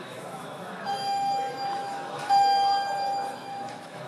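Elevator arrival chime ringing twice at the same pitch, about a second and a half apart, the second stroke louder, each fading as it rings. A click from the call button being pressed comes just before.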